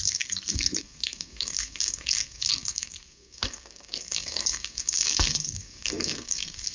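Wooden chopsticks stirring thick, saucy black bean noodles and breaking raw egg yolks into them: an irregular run of wet, sticky squishing with small clicks.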